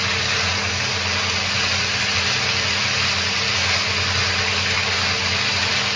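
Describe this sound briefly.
Shredded vegetable filling of carrot, jicama and onion sizzling in a wok as it is stir-fried with a wooden spatula, being cooked down until its water is driven off. A steady low hum runs underneath.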